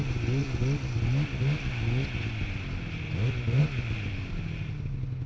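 Polaris Switchback Pro-R snowmobile's two-stroke engine running at low revs. Its pitch wavers up and down several times a second at first, then holds steadier with a couple of short revs a little past halfway.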